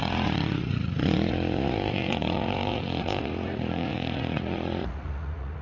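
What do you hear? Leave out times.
Motorcycle engine revving, its pitch rising and falling with the throttle and gear changes.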